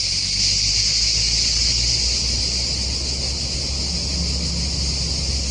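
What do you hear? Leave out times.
Cicadas droning in a dense, steady, high-pitched chorus.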